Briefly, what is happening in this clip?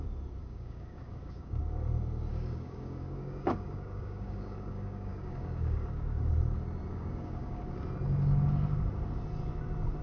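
Car engine running, heard from inside the cabin, as the car moves off and drives along a dirt road.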